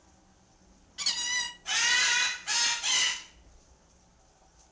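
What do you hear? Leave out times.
A Timneh African grey parrot and a green-winged macaw calling: four groups of loud, harsh squawks, some with clear whistled tones mixed in.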